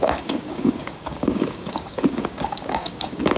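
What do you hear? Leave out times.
Close-up mouth sounds of biting off and chewing pieces of a hard, dark grey, flaky chunk.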